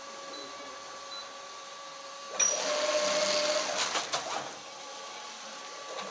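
EarthPack FR-102 vegetable flow-wrapping machine running with a steady hum, then, a little under two and a half seconds in, a loud hissing, whirring rush for about two seconds with a quick run of sharp clicks near its end as a bundle of vegetables is wrapped in film and sealed.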